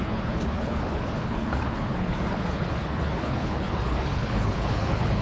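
Steady low rumble of city street traffic, with no distinct events, growing a little louder near the end.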